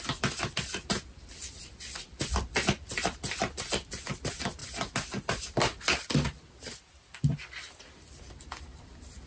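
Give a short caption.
A deck of tarot cards being shuffled by hand.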